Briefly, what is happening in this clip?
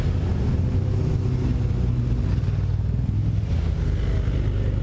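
A long line of motorcycles, mostly large touring bikes, running past at low speed one after another, their engines overlapping in a continuous low rumble, with a few rising revs as riders accelerate.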